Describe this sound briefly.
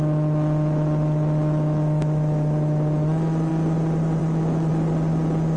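Remote-control model airplane's motor and propeller, close to the onboard camera, running steadily with airflow noise.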